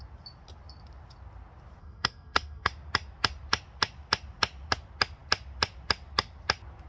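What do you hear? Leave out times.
A hand hammer driving wooden stakes into the ground.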